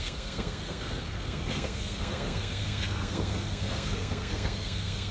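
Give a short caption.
Steam locomotives at work in a rail yard: a steady hiss of steam.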